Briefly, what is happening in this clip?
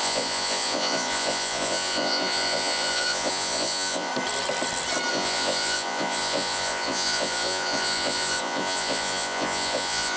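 Woodworking mortising machine cutting a mortise into a hardwood board: a steady machine running sound with a fast, regular knocking as the chisel works through the wood.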